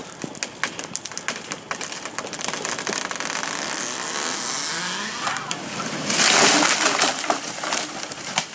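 A large tree giving way: its hinge wood cracks and snaps in a run of sharp pops as the trunk tips over, then a loud crash about six and a half seconds in as the trunk and crown hit the ground, followed by scattered cracking of branches.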